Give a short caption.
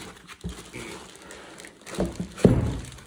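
Unboxing handling sounds: a plastic-bagged subwoofer is worked loose from foam packing inserts and lifted out of a cardboard box. There is irregular plastic crinkling and foam rubbing.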